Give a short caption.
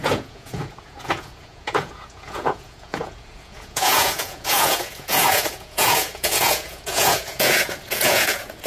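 A few scattered knocks.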